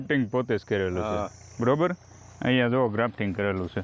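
A man talking, in short phrases with brief pauses, over a steady high chirring of insects, likely crickets, in the background.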